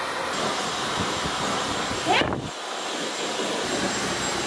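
Handheld hair dryer blowing steadily on a wet cat's fur, drying it after its bath. A short rising sound cuts in about halfway through.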